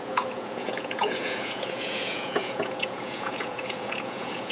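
A person chewing a mouthful of mashed potatoes and stuffing, quiet mouth sounds with a few faint clicks.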